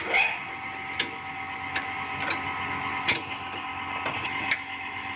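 Steady workshop machine hum with several fixed high tones, over which come scattered sharp clicks and knocks from metal parts and tools being handled on an opened transformer.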